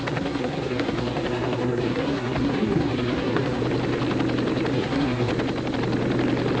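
Helicopter rotor and engine noise, a steady drone.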